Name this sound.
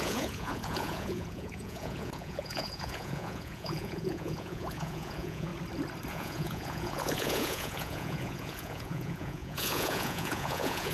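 water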